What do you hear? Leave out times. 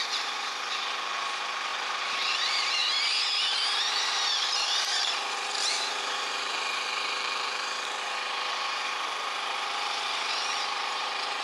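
Off-road 1/8-scale RC racing car's motor whining at high revs, its pitch rising and falling as it throttles up and backs off around the track over a steady drone.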